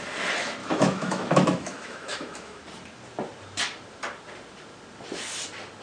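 A few light knocks and scuffs from working at a tabletop, the sharpest about three and a half seconds in, with a short rub of steel wool across the finished wood near the end.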